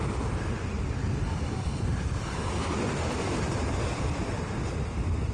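Choppy Sea of Azov surf breaking and washing up a sandy beach, rough after a night storm, with wind buffeting the microphone.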